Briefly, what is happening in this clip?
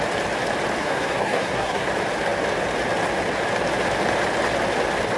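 Rain falling steadily on glass, an unbroken wash of drops.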